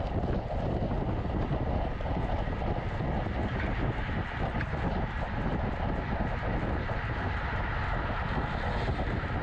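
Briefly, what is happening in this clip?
Steady wind rush on the microphone of a camera carried on a bicycle ridden at race speed.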